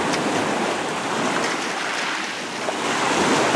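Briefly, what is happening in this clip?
Small waves breaking and washing up over rocks and pebbles at the water's edge.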